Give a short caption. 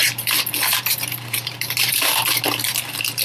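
Trading cards and their pack wrapper handled, with irregular crinkling and rustling in short bursts over a faint steady hum.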